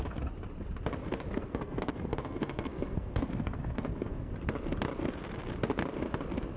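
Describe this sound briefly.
Fireworks display: aerial shells bursting one after another, dozens of sharp bangs over a continuous low rumble of booms.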